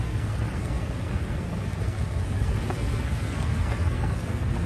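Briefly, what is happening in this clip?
Pieces of spiced chicken (ayam berempah) deep-frying in a large wok of hot oil: a steady, dense sizzle and crackle of bubbling oil, with a steady low hum underneath.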